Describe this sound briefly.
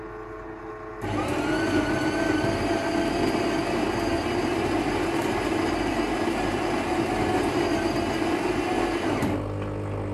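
Krups EA8200 bean-to-cup espresso machine making a coffee.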